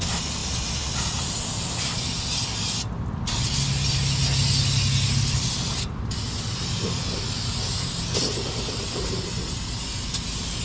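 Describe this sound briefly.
Aerosol can spraying onto a truck's bare front wheel hub in long hissing blasts, broken by about six short pauses, over a steady low hum.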